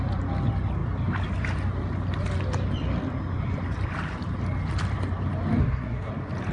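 Water trickling and lapping against the hull of a small rowboat out on a river, with a steady low hum underneath and a few faint clicks.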